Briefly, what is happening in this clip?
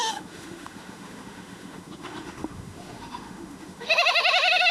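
Young goat bleating.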